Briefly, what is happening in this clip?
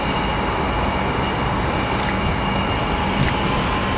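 Comeng electric suburban train running into the platform, with high-pitched wheel squeal over the running noise as it slows.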